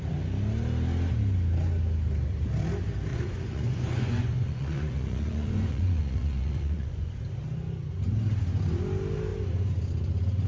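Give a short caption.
Side-by-side UTV engines running and revving, the pitch rising and falling several times.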